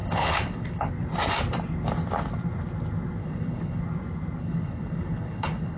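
Kitchen knife slicing burdock root lengthwise into sticks on a wooden cutting board: two short scraping cuts and a few knife taps in the first two and a half seconds, then quiet but for one tap near the end.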